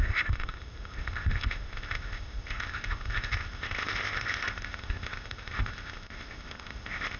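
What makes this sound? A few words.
ice skates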